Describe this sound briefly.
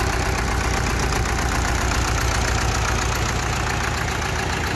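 1959 Case 800 tractor's diesel engine running steadily with an even beat, newly brought back to life after a rebuild.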